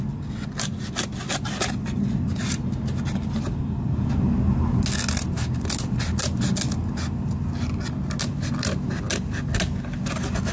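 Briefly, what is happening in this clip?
Scissors cutting through a polystyrene foam food box: irregular snips and scraping as the blades close through the foam. A low steady hum runs underneath.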